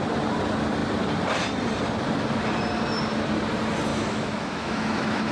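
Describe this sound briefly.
Electric goods locomotive standing at the platform with its equipment running: a steady mechanical hum with a constant low tone.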